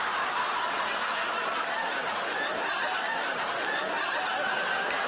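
Studio audience laughing loudly, a dense mass of many voices that eases a little near the end.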